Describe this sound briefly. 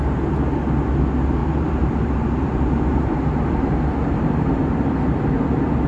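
Steady roar of airflow and jet engines heard inside an Airbus A320's passenger cabin in flight.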